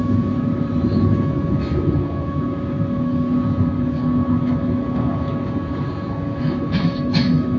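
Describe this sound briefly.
Passenger train heard from inside the carriage, running at speed: a steady rumble with a steady hum of several tones over it, and a few sharp clicks along the way.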